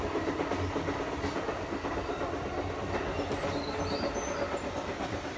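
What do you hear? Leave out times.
Amtrak Viewliner sleeping car on the move, heard from inside: the running train's steady low rumble.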